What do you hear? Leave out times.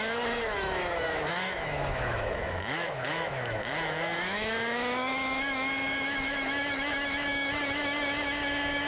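FG Baja 4WD RC buggy's two-stroke petrol engine, recorded from a camera mounted on the buggy.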